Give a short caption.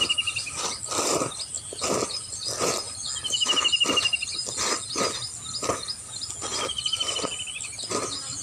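Hands kneading and crumbling damp rice bran on a woven plastic sack: a run of soft crunches and rustles.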